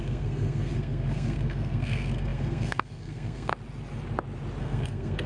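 BMX bike riding on concrete skatepark ramps: steady rolling noise under a low wind rumble on the microphone, with a few sharp knocks of the bike against the concrete in the second half.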